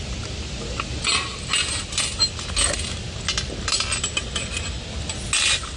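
Small metal parts clinking and knocking as hex keys and brush-cutter fittings are handled and set down on a tile counter: a string of short, irregular clicks, the loudest about a second in and near the end.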